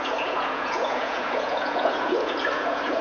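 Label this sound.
water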